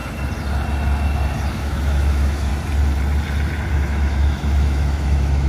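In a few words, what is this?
background rumble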